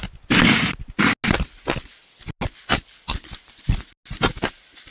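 Irregular rifle gunfire from several carbines on a firing line: a rapid run of sharp shots, the loudest about half a second in and another strong one about a second later.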